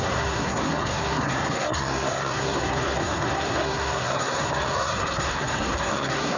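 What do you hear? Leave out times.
Twin Pratt & Whitney Canada PT6A-28 turboprop engines of a Piper Cheyenne II running on the ground, their Hartzell propellers turning. A steady propeller drone sits under a thin, high turbine whine.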